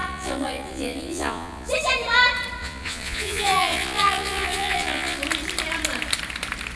Taipei, Taiwan - Protest
Protest against nuclear power, Zoom H4n+ Soundman OKM II, Best with Headphone( SoundMap20130526- 8)
中正區 (Zhongzheng), 台北市 (Taipei City), 中華民國, May 2013